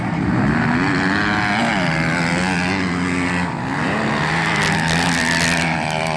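Several motocross dirt bikes' engines revving together, their pitches rising and falling as the riders work the throttle.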